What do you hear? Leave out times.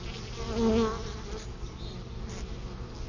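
Honey bees buzzing at the hive entrance, a faint steady hum.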